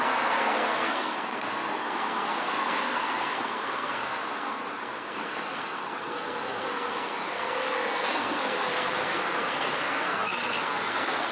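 Road traffic on a town street: cars passing with a steady rush of engine and tyre noise.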